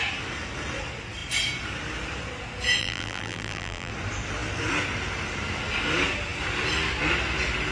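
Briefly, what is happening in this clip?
Steady low rumble of street traffic.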